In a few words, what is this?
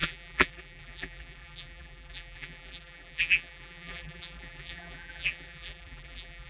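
digging tool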